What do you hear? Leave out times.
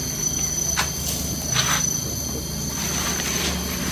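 Insects calling steadily as one thin, high-pitched tone, with a few faint clicks.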